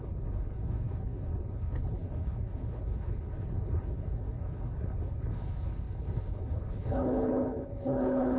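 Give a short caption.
B&O #6405 diesel locomotive running along the track with a steady low engine rumble.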